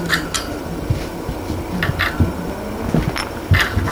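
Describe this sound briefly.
Kittens bumping and brushing against the camera.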